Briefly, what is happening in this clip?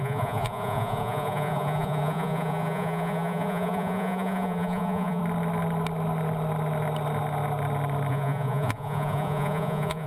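Honda CBR929RR's inline-four engine running hard at track speed, over a steady rush of wind. The engine note slowly rises and falls.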